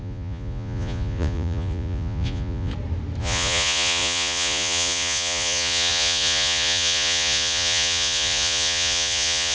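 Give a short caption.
Cordless power ratchet running a transmission bolt out.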